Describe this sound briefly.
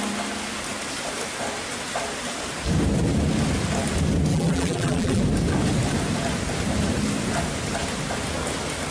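Strong gusty wind buffeting the camera's microphone.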